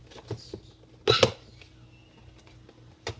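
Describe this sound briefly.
Scattered light clicks and knocks of craft supplies being picked up and handled on a work table.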